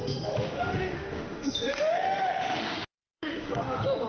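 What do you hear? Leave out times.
A basketball being dribbled on a hardwood gym floor, with sneakers squeaking and players' voices calling out, echoing in a large gym.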